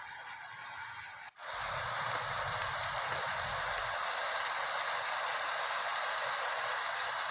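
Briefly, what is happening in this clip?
Pot of goose meat and greens cooking over a wood fire, a steady sizzling hiss.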